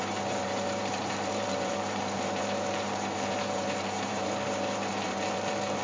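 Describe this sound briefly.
Small lathe running steadily with a faint even hum while its tool skims the new copper slip rings on a Valeo alternator rotor, truing them so the regulator brushes wear less.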